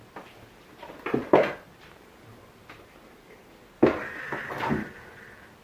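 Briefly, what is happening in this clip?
A small ball is batted across a tile floor by a kitten, making a few light knocks and clatters.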